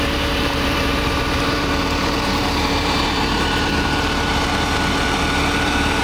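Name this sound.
truck engine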